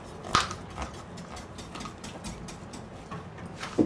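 Knife slicing down through a roasted goose breast on a wooden cutting board, the skin and meat giving a few sharp crackling clicks, the loudest about half a second in and another near the end.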